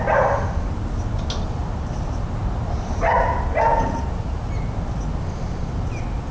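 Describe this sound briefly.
Short barks from a canine.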